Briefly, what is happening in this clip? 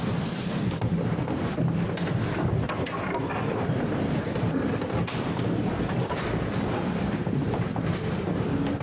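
Indistinct voices mixed with a steady rumbling room noise in a large hall.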